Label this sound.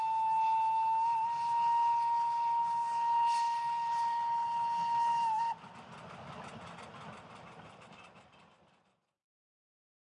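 steam locomotive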